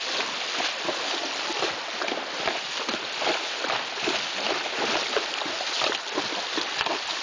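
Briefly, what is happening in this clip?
Horses wading through a shallow river, their hooves splashing steadily and irregularly through the water.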